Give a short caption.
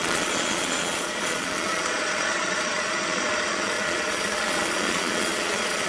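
A milling machine's end mill cutting a slot in mild steel under flood coolant.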